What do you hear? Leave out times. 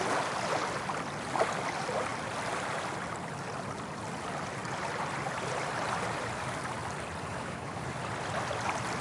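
Soft ocean waves breaking and washing up the beach.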